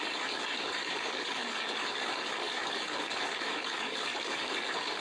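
Audience applauding, a steady, dense clatter of many hands clapping.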